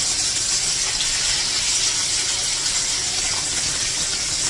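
Hamburger patties sizzling in a skillet over a gas burner: a steady high hiss.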